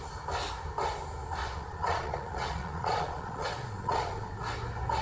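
Feet striking the floor in a wall marching drill: faint, even foot strikes about twice a second, every other one a little stronger.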